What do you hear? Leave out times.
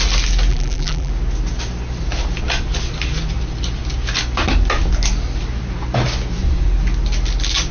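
Hands handling trading-card packaging: the cardboard hobby box and its inner sleeve rustling, with scattered clicks, over a steady low hum.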